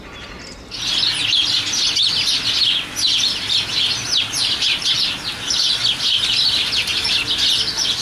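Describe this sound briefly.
Many birds chirping and chattering together in a dense, continuous chorus.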